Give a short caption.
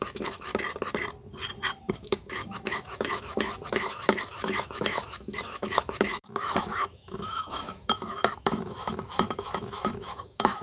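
Metal spoon stirring and scraping inside a ceramic bowl, mixing flour and spices with water into a thick batter.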